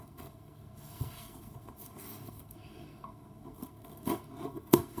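Scissors cutting along the packing tape on a cardboard box, a quiet scraping and rubbing. A few sharper clicks come near the end, the loudest about five seconds in.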